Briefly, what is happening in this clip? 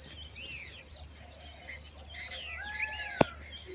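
Insects chirping in a steady, high, pulsing chorus, with scattered bird chirps and calls.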